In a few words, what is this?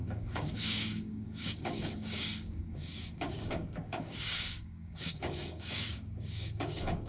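tractor engine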